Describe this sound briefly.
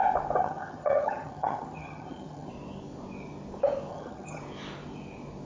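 Felt-tip marker squeaking across a whiteboard as words are written.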